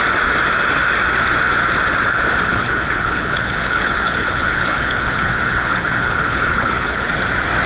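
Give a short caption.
Sea waves and wind, with short high chirps over them.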